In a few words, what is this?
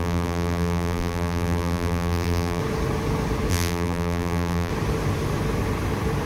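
truck engine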